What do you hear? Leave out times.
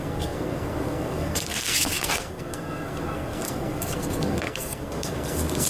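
Handling noise from unboxing a smartphone: a cardboard box and lid sliding, tapping and scraping on a table, with paper and plastic wrap rustling as the contents are pulled out.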